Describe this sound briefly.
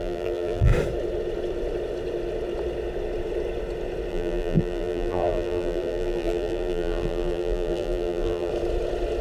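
Underwater sound picked up through a diver's head-mounted GoPro.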